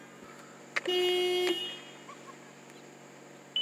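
Car horn of a 2020 Toyota Corolla giving one short honk about a second in, lasting under a second, heard from inside the cabin over the steady hum of the idling engine.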